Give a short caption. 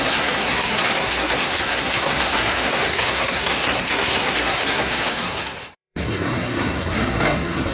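Heavy hail pelting a swimming pool and the patio around it: a dense, steady roar of impacts and splashing.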